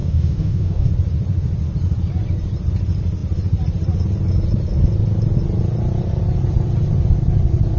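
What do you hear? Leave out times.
Low, fluctuating rumble of wind buffeting the microphone.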